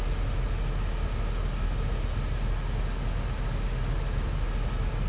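Pickup truck engine idling, heard from inside the cab as a steady low hum.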